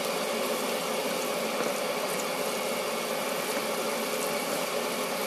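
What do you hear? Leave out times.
Chicken pieces deep-frying in a pot of hot oil: steady sizzling and bubbling over a steady hum, with a few brief clicks.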